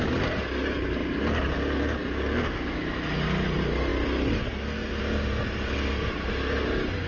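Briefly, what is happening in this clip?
Yamaha Ténéré 700's 689 cc parallel-twin engine running as the motorcycle is ridden over gravel, the throttle rising and easing off.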